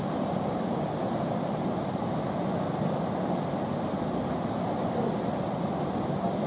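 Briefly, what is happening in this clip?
Churning white water of a river rapid rushing steadily.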